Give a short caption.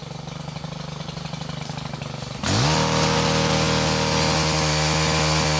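Stihl gas extension chainsaw (pole saw) cutting branches overhead.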